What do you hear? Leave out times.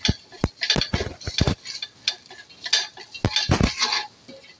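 White slotted spatula knocking and scraping against a stainless steel pan as sliced onions, green chillies and spices are stirred.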